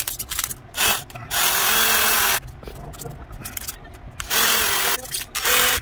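Power drill running in several short bursts, drilling small holes in a fiberglass laminate motor mount, with quieter scraping between bursts. The sound cuts off suddenly near the end.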